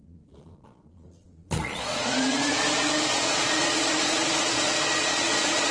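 Norvell Z3000 spray-tan turbine switched on about two seconds in, its whine rising as it spins up, then running steadily with a loud rush of air and an even whine above it.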